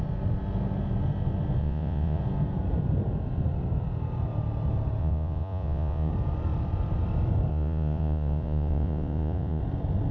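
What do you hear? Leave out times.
Motorbike engine running steadily at cruising speed, heard from on the bike, with wind rumble on the microphone. Its pitch dips and rises a little a few times, as with small throttle changes.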